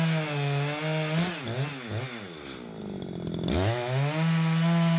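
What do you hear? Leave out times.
ECHO CS-620P two-stroke chainsaw with a 24-inch bar cutting wood, its engine speed rising and falling under load.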